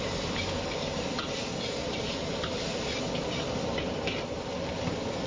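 Meat stir-frying in a wok over a high gas flame, with oil flaring up in the pan: steady loud sizzling, and the metal ladle knocks against the wok a few times.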